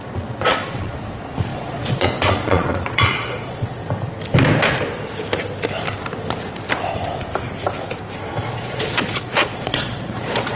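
Irregular knocks and clatter of dishes and utensils being handled on a kitchen counter, about a dozen sharp taps spread unevenly.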